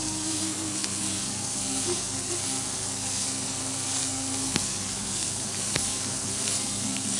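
Steady hiss under faint low sustained tones, with two short clicks, one about four and a half seconds in and one about a second later.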